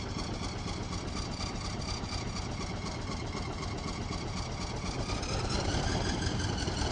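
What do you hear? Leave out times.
IS-3 heavy tank's V12 diesel engine running.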